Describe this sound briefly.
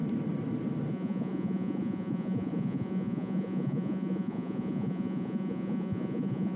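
Jet airliner cabin noise on the approach to landing: a steady rumble of engines and rushing air heard from inside the cabin, with a faint steady high whine over it.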